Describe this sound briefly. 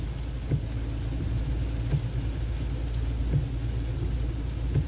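Steady low rumble of a vehicle moving along a road, with wind buffeting the microphone throughout.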